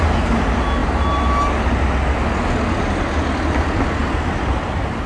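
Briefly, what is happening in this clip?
Road traffic.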